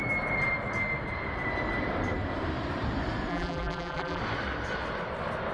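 McDonnell Douglas MD-11 freighter passing low overhead on landing approach, its three turbofan engines giving a steady jet roar with a high fan whine that slowly falls in pitch.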